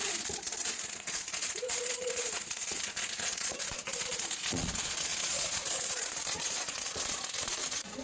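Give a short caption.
Firecrackers crackling, a dense run of rapid small pops.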